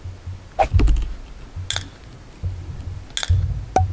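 Clear protective plastic film being peeled off the gold-plated clasp of a Hermès Kelly bag's strap: about six sharp crinkly clicks spread out, with soft handling rumble in between.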